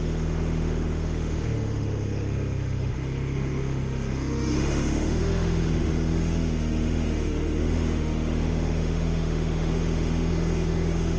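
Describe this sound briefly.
CFMoto CForce ATV engine running under changing throttle while riding a dirt trail, its pitch stepping up and down.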